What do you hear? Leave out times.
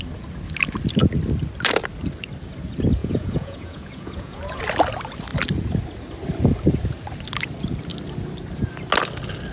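A hand splashing and sloshing in shallow water while gathering snails, with water dripping and trickling off. Three sharp clicks of snail shells knocking into the plastic bucket stand out as the loudest sounds.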